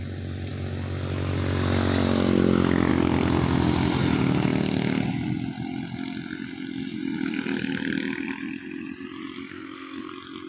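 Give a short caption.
A motor vehicle driving past on the highway.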